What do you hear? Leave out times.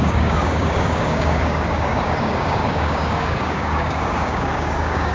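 Steady city street traffic: a continuous wash of passing cars, vans and buses over a low engine rumble.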